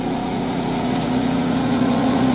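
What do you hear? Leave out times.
Inboard engine of a 1930s wooden speedboat running at speed.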